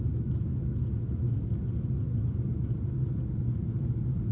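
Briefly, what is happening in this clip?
Steady, low cabin noise inside a Boeing 737-900ER from its CFM56-7B turbofan engines and airflow, heard from a main-cabin seat.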